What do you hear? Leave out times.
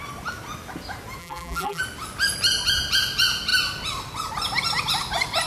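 Puppies whimpering and whining: repeated high, wavering cries.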